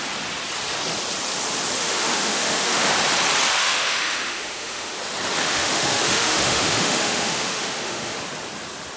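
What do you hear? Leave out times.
Mediterranean surf breaking on a pebble beach.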